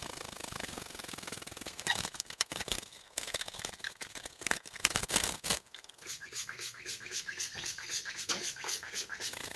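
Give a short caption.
Raw cauliflower florets being tossed and turned by hand on a parchment-lined baking sheet: crinkling paper and many light clicks and knocks of florets.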